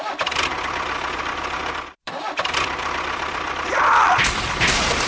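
A tractor engine cranking and running rough with a low rumble. It cuts out briefly about two seconds in, then runs on, louder and with rapid knocking from about four and a half seconds.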